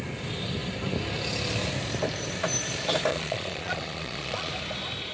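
A steady low rumble, with a few sharp clicks and knocks a little past the middle as a wooden spatula strikes and scrapes a metal wok.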